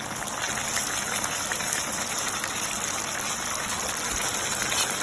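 Mushrooms, carrots, capsicum and greens sizzling in olive oil in a pan while being stir-fried: a steady hiss with fine crackles.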